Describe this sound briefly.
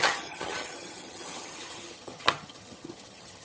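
Light metallic clicks and taps from handling a Smith & Wesson Model 29-2 revolver's exposed lockwork with the side plate off: a few separate clicks.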